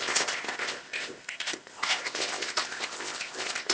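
Plastic snack bag of peanuts crinkling and rustling in irregular bursts as a hand rummages inside it.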